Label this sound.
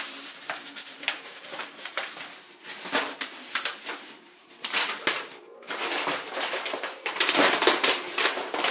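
metal sheet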